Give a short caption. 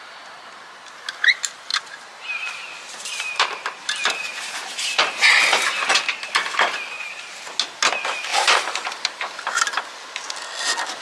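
Hand pop-rivet tool setting 3/16-inch rivets: clicks and metallic clinks as the handles are squeezed over and over, with a few louder sharp snaps as the rivet mandrels break off.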